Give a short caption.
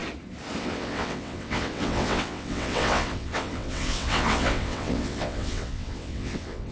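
Wet cement-based waterproofing slurry being worked across a bathroom floor, with irregular swishing and scraping strokes, several in quick succession. The hard, bare room makes it sound close and slightly echoing.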